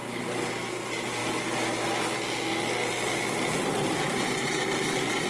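Cuisinart food processor motor running steadily, its blade cutting vegan butter into a gluten-free flour mixture until it turns crumbly. It starts with a click and cuts off suddenly near the end.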